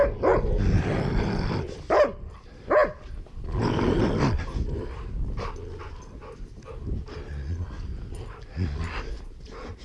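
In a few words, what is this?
dog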